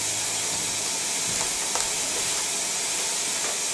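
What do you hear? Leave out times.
Steady background hiss of room noise.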